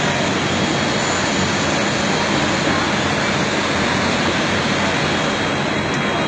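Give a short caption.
Skip stranding machine running, with wire bobbins feeding aluminium wires into the strand: a loud, steady mechanical din.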